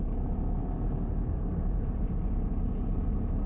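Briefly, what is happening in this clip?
A car's engine and tyres running in town traffic: a steady low rumble.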